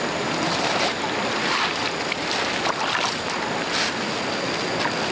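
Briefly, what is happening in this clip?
Flowing stream water rushing steadily, with many brief louder splashes and gurgles.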